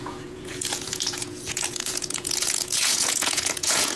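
Foil wrapper of a Topps Finest trading card pack being torn open and crinkled by hand. It starts about a second in and is loudest near the end.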